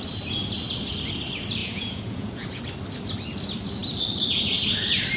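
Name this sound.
songbird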